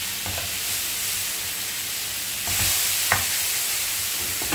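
Marinated beef chops sizzling steadily in an oiled grill pan as the last of the added water cooks off, a little louder about halfway through, with a few light taps and scrapes of a metal spatula.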